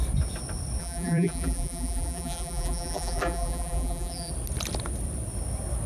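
Plastic water bottle being handled, with one sharp click about three seconds in and a few fainter ticks, as the supercooled water in it is jostled to set off freezing. A thin, steady high whine runs underneath.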